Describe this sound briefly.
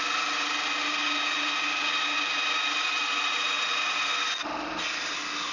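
A bandsaw cutting thin 4 mm plywood, a steady run of blade noise with a few short breaks.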